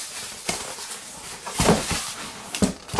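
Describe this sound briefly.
A cardboard shipping case being handled and unpacked: cardboard rubbing and scraping, with irregular knocks and thumps as the boxes inside are moved and set down on a table.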